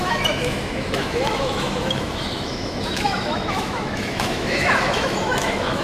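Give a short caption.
Busy indoor sports hall with a wooden floor: short sharp knocks and thuds at irregular intervals, echoing in the large room, with voices in the background.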